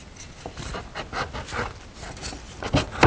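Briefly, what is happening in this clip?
Wooden tenon on a stool apron pushed into a snug mortise in the leg for a test fit.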